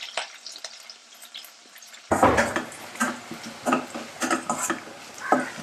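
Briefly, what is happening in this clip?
Shallots, dried red chillies and curry leaves sizzling in hot oil in a small steel kadai, a tempering being fried.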